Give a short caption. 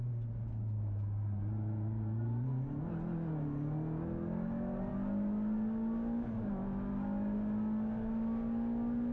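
Renault Clio N3 rally car's naturally aspirated 2.0-litre four-cylinder engine, heard from inside the cabin and driven hard.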